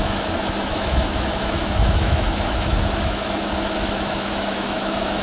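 Steady mechanical hum holding a few constant tones, with irregular low rumbles underneath.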